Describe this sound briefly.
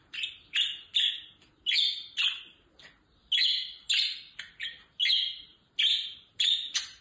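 Pet budgerigars calling.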